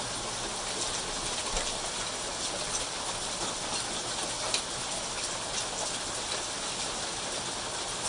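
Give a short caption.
Steady rain falling on foliage, grass and pavement, an even hiss with scattered sharper drop ticks.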